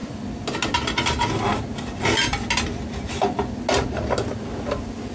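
Sheet-metal cover being fitted back onto a boiler's control box: a string of light metallic clinks and rattles, the sharpest about three and a half seconds in.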